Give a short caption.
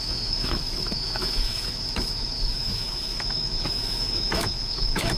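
Car's electric power window motor slowly raising the side glass, with scattered sharp clicks as the glass closes up against a homemade plastic window cover. A steady high chirring of crickets sounds behind it.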